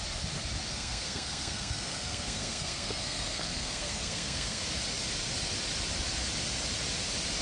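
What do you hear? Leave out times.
Waterfall rushing: a steady hiss of falling water that grows gradually louder.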